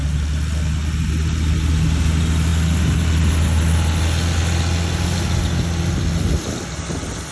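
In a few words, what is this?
tractor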